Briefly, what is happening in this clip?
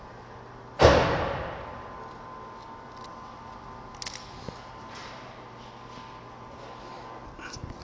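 Workshop background with a faint steady hum.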